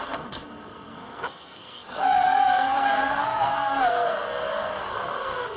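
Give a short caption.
Drone's electric motors and propellers whining, the pitch rising and falling over and over as the throttle is opened and cut through rolls and flips. There are several loud surges.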